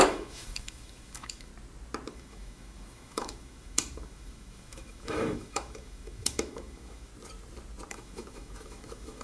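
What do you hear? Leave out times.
Small metal clicks and scrapes as a screw is set and turned in with a screwdriver on the mechanism of a 1920s Monroe model K mechanical calculator. The clicks are scattered and light.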